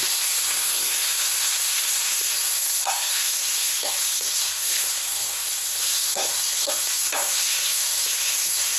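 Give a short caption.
Minced pork sizzling in hot oil in a blackened wok as it is cooked for larb, with a metal spatula clacking and scraping against the pan while it stirs and breaks up the meat. The sizzle is steady.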